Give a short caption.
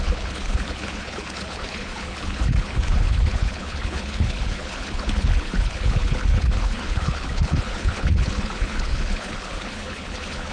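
Small garden waterfall spilling over rocks into a pond, a steady splashing trickle.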